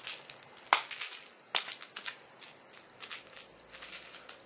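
A cat batting and pouncing on a toy mouse: an irregular run of sharp clicks, taps and scuffs, the loudest about a second in and again just before two seconds, then thinning out and stopping shortly before the end.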